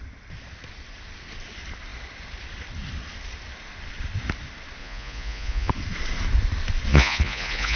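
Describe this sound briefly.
Whitewater rapid rushing and splashing around a kayak, growing louder as the boat drops into the rapid.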